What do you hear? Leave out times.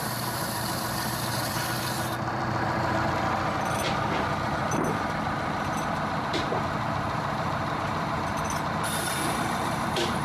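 Band sawmill running, its blade cutting lengthwise through a mahogany log with a steady mechanical drone. Several short sharp knocks stand out.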